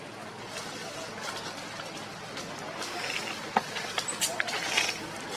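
Dry leaves crackling and rustling as macaques move over leaf litter, a run of sharp crackles in the second half, over a background of indistinct voices.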